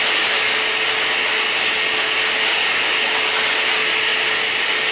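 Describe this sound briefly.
Bristle paintbrush rubbing acrylic paint onto a stretched canvas, over a steady hiss and a faint steady hum.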